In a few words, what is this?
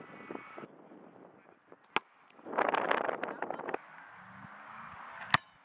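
outdoor ambience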